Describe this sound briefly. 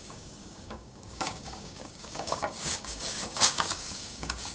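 A sheet of A4 paper being folded and creased by hand: irregular rustling swishes and rubbing as fingers run along the folds and smooth them flat, with short crisp crackles of the paper.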